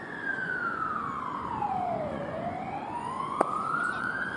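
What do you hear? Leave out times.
An emergency vehicle siren wailing.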